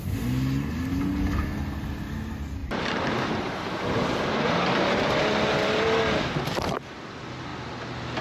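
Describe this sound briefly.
1994 Isuzu Trooper engine working hard in four-wheel drive as it drives through loose sand and dirt, the wheels churning up dirt.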